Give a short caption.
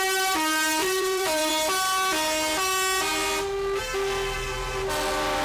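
Heavy trucks in a slow convoy passing close by with their diesel engines running while they sound air horns.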